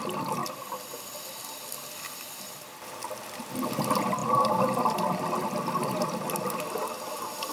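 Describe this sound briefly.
Scuba regulator exhaust heard underwater.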